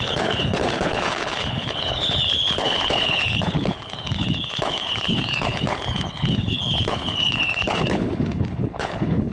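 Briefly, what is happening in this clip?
Aerial fireworks going off in a rapid run of sharp bangs and crackles.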